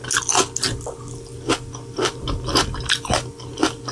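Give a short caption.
A person chewing vegetables and fruit close to the microphone.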